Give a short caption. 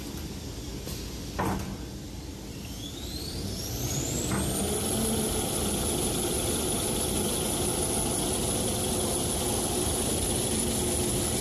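XY-TQ-B automatic toilet paper and kitchen towel rewinding machine coming up to speed.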